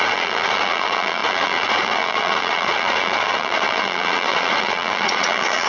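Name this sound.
washing machine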